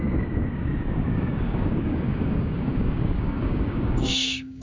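Four-engined Boeing 747 freighter on final approach with gear down: a steady jet roar with a thin engine whine slowly falling in pitch. It cuts off abruptly about four seconds in.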